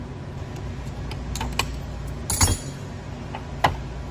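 Small metallic clinks and light knocks from a pair of linked SU H1 carburetors being handled and their connecting linkage undone. The sounds come as scattered single ticks, with the loudest clatter a little past halfway and another sharp click near the end.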